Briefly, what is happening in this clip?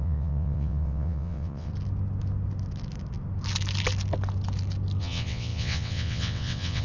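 Kittens scrabbling and pouncing after a feather wand toy on concrete, rope and netting: scattered light scrapes, taps and rustles.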